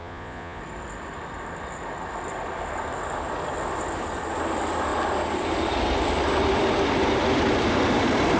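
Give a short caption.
Class 37 diesel locomotive 37601.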